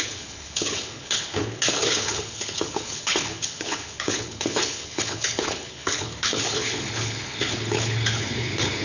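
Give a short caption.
A metal spoon stirring and scraping sugar into semolina roasted in ghee in a steel pot, with many irregular clicks and scrapes against the pot's sides and bottom. A light sizzle of the hot ghee runs underneath.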